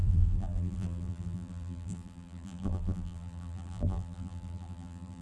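A steady low rumble in the background, with a few sharp clicks and clinks of a bottle, cup and plate being handled on a table.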